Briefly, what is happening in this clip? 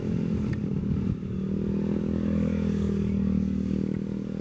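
KCIC400AF high-speed comprehensive inspection train, an electric train, rolling slowly past: a steady low hum with wavering tones that swell and fade.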